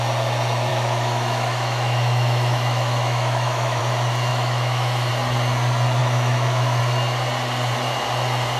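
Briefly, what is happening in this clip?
Electric random orbital sander running steadily as it buffs wax on a wooden tabletop, a continuous motor hum with the whir of the pad on the wood.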